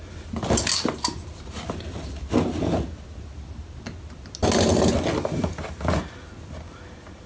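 Hand handling noises as a rubber grommet and a power cord are worked into a hole in a steel cabinet: a few short scrapes and rustles, the loudest and longest about four and a half seconds in.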